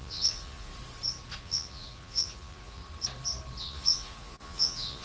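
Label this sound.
chirping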